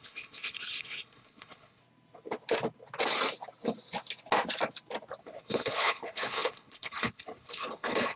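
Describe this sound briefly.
A sealed trading-card box being opened by hand.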